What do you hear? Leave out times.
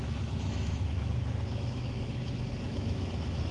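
Steady low rumble of a moving car's road and engine noise, heard from inside the cabin.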